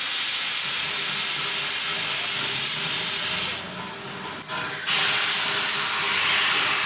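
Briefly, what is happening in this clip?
Arcade & Attica No. 18, an Alco 2-8-0 Consolidation steam locomotive, hissing loudly with escaping steam as it crosses the road.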